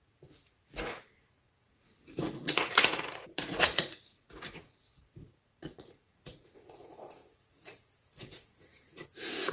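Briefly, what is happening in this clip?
Hand-assembly handling noise: a hex key and M5 screws being worked to fasten a plastic idler to an aluminium extrusion, with scattered metal clicks, clinks and scrapes between quiet gaps.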